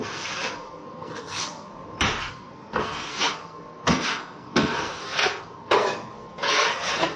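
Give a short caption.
Steel drywall knife scraping mud off the edge of a metal mud pan and spreading quick-set hot mud into the seams of a drywall patch.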